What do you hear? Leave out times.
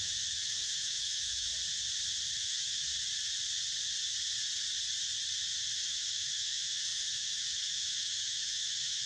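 Steady, unbroken insect chorus: a high, even drone that neither rises nor falls.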